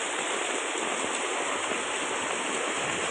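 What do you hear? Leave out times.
Heavy tropical downpour: a dense, steady hiss of rain pouring down.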